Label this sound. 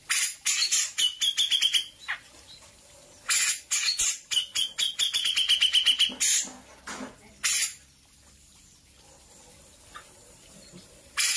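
bulbul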